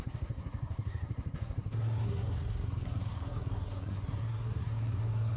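ATV engine running as the quad rides along a dirt road, with a fast, even pulsing. About two seconds in the engine gets louder as the throttle opens, and it holds there.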